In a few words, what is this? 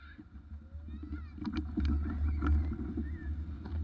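bicycle horn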